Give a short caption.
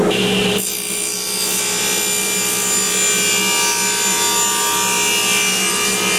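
Table saw running and cutting plywood on a crosscut sled. After a brief gap, a drill press turns an adjustable circle cutter through plywood: a steady motor hum with fast, even chatter from the cutter.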